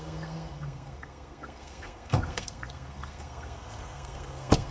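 Two sharp knocks about two and a half seconds apart; the second, near the end, is the driver's door of a 2024 Hyundai Kona Hybrid being shut.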